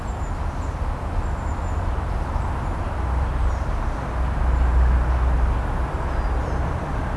Asker, Norway, forest and subway